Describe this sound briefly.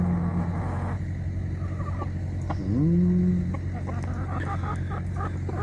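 Bielefelder chickens clucking softly against a steady close buzz, likely a fly.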